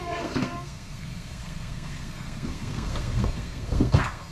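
Kitchen tap running into the sink, a steady hiss of water, with a knock about four seconds in.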